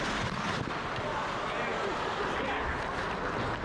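Ice hockey game heard from a goalie's helmet camera: a steady rink noise of skating and play, with a couple of sharp knocks under a second in and faint distant voices.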